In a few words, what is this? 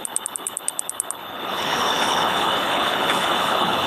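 katydid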